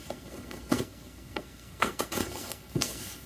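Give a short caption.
Small utility knife cutting the packing tape on a cardboard parcel while the box is shifted and turned on a table: a string of short rasps and knocks.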